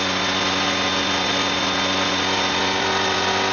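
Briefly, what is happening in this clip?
A small engine or motor running steadily.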